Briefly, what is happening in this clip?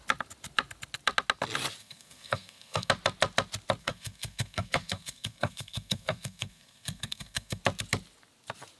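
Santoku knife chopping garlic on a wooden cutting board. A few separate knocks come first.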